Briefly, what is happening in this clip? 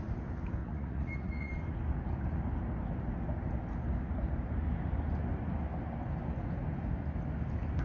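Steady, even rushing of a flowing river, weighted low, with no distinct events.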